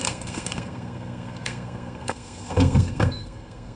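Plastic air fryer basket being slid back into the air fryer, ending in two loud clunks about two and a half seconds in, after a few light clicks. A steady low hum runs underneath.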